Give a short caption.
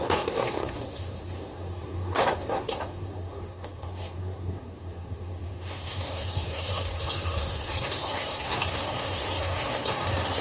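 A few sharp clinks of a steel strainer and utensils against the pan.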